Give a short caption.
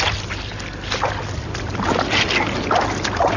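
Footsteps of boots squelching and splashing through soft wet mud and shallow water, in uneven wet steps.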